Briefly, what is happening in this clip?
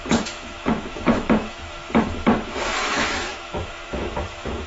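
Fingers pressing and patting a crumbly pecan pie crust mixture into a ceramic baking dish.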